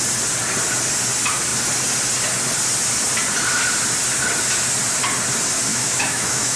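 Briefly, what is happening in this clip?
Automatic water-bottling line running: a loud, steady hiss over a low machine hum, with scattered light clicks from the machinery and the large plastic jugs.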